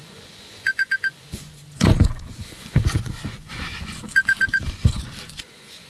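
Smartphone alarm beeping in quick groups of four, once about half a second in and again about four seconds in. A loud thump about one and a half seconds in and rustling and knocks fill the gap between the two groups.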